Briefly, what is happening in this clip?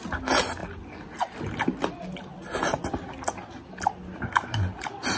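A person biting and chewing cubes of watermelon, with irregular crunches.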